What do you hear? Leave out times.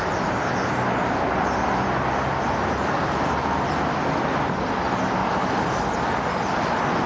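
Steady din of city road traffic: an even rushing noise with a low rumble underneath.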